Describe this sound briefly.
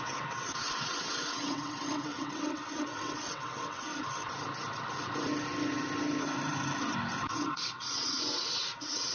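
Wood lathe turning a wooden spindle while a hand-held turning tool cuts into it, throwing off shavings: a continuous scraping rasp of the blade on the spinning wood that swells and eases as the cut changes, over the steady hum of the lathe's electric motor.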